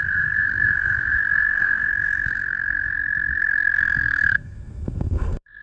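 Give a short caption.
Male American toads trilling in a breeding chorus: long, steady high-pitched trills, several overlapping at slightly different pitches.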